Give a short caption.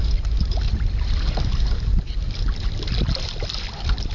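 Wind buffeting the microphone and choppy water lapping against a kayak, with scattered short knocks and splashes throughout.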